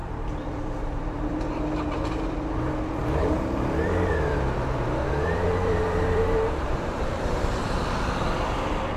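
Motorcycle engine running on the move, its pitch dipping and then rising again between about two and a half and six and a half seconds in, over a steady rushing noise.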